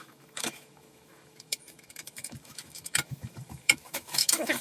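Loose wire cores and an earth conductor being handled inside a steel consumer-unit enclosure, rattling and tapping against the metal box. There are a couple of single clicks at first, then a quick run of clicks and rattles over the last half.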